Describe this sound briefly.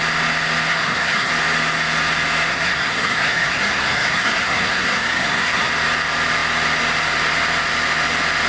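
Water pouring steadily down the side of an overflowing water tower, mixed with the steady hum of an idling vehicle engine.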